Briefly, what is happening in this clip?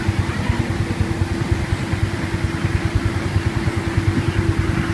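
A small engine running steadily at an even pace, a low hum that does not change.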